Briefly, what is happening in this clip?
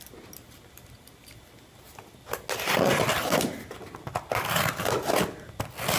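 Scissors cutting through packing tape along the seam of a cardboard shipping box.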